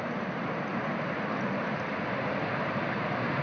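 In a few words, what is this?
jet engine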